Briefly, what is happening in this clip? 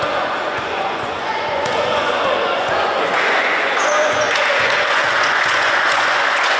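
Sports-hall sound during youth basketball free throws.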